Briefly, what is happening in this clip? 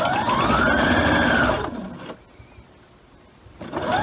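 Electric sewing machine stitching a patchwork seam in two runs. Its motor whine rises in pitch as it speeds up, holds.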